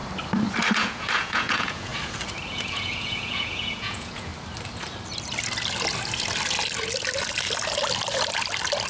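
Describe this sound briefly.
Fermented cedar-water liquid poured from a plastic bucket through a cloth shirt into another plastic bucket, splashing and trickling as it strains.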